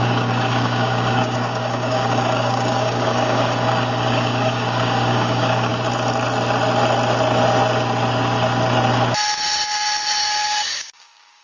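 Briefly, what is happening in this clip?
Bench belt sander running with a steady motor hum, while a steel connecting rod's big-end corners are ground against the belt to take weight off for balancing, giving a rough grinding rasp over the hum.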